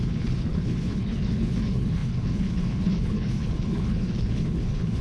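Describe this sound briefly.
Semi-truck cab at highway speed: a steady low drone of engine and road noise, with a faint steady hum on top.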